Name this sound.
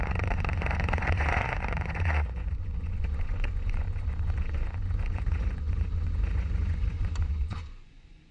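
motorcycle engine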